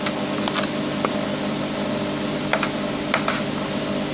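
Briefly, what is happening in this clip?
Steady low hum made of several pitched tones.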